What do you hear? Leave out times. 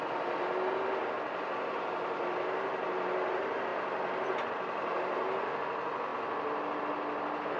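John Deere 410 backhoe loader's engine running steadily just over idle while the hoe digs. Pitched notes in the machine's sound come and go as the boom and bucket are worked.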